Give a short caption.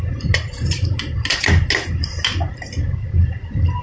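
Scattered light clicks and taps, a few at a time, over a low rumble.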